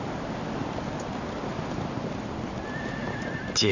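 Low steady outdoor background hiss. Near the end a horse whinnies: a thin high cry that swells into a short loud neigh, overlapping the start of a man's voice.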